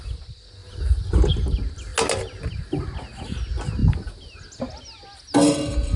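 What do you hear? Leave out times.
Button mushrooms being set on a round wire grill rack.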